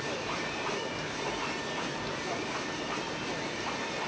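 Industrial printing press line running with a steady, even machine noise, with faint indistinct voices underneath.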